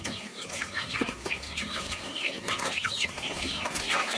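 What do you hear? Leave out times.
A flock of young white cockerels crowded in a cage, giving many short, falling squawks and clucks, with wing flapping as birds are grabbed by hand.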